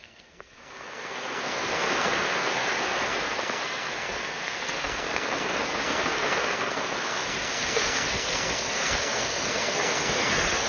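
Rain-swollen floodwater rushing steadily, a loud, even rush of flowing water that swells up about half a second in and then holds.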